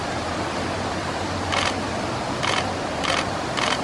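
A camera shutter clicking four times in the second half, at uneven intervals, over a steady low background hum.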